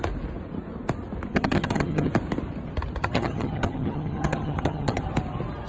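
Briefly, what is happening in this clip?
Aerial fireworks display.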